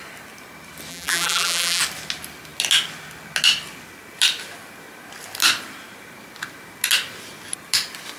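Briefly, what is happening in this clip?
Stone disc being pressure-flaked with an antler tool: many sharp clicks and snaps at irregular intervals as flakes pop off its edge.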